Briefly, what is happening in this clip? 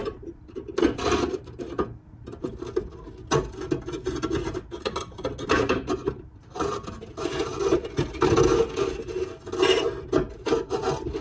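Rusty pressed-steel toy truck parts being handled: irregular scraping and clicking as a bent wire handle is worked free of the corroded steel.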